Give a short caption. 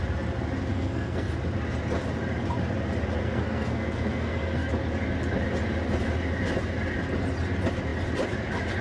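Amtrak passenger cars rolling slowly past on steel wheels, with a steady low rumble and many sharp clicks and clanks from the wheels and trucks over the rail joints.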